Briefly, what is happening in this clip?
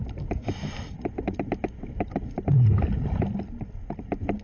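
A diver's underwater breathing regulator.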